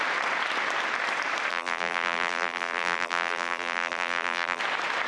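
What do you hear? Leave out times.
Audience applauding steadily.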